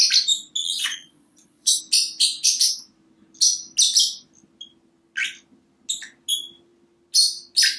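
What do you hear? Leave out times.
Pet lovebirds (a black-masked lovebird and a violet Fischer's lovebird) chirping.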